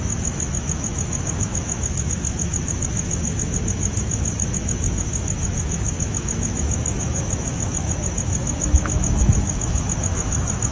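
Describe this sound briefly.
Crickets chirping in a steady, high-pitched continuous trill over a low rumble.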